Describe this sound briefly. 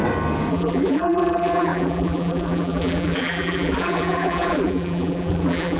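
Industrial robot arm's servo drives whining as the arm moves.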